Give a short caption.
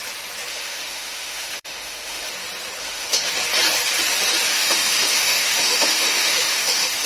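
Curry leaves hit hot oil in an aluminium kadai and sizzle and crackle sharply.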